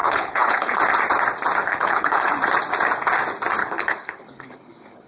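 Audience applauding: dense, quick clapping from a roomful of people that stops about four seconds in.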